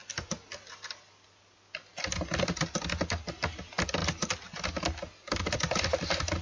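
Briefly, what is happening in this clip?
Typing on a computer keyboard.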